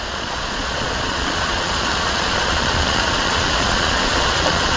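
Steady rushing noise of falling water echoing in a large vertical cave shaft, slowly growing louder.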